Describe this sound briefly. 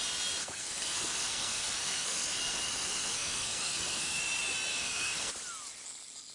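DeWalt angle grinder with an abrasive cut-off wheel cutting through a steel truck frame rail: a steady, loud grinding hiss with a high whine.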